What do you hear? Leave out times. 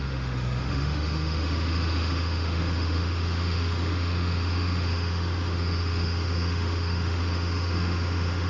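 International Harvester 956 XL tractor's six-cylinder diesel engine running steadily under ploughing load.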